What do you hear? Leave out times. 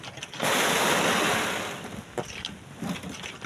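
Stones and sand worked by sand miners.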